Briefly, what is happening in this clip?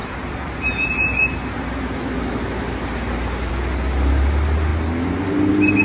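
Wild songbirds calling.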